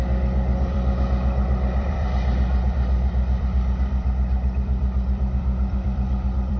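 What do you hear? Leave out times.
EMD GP7 diesel-electric locomotive's 16-cylinder two-stroke 567 engine running as the locomotive moves along the track.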